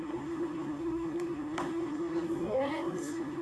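Cardboard box being handled and opened by hand: a sharp tap about one and a half seconds in and a lighter one near the end, over a steady hum.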